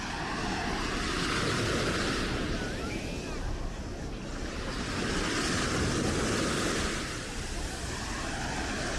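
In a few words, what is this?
waves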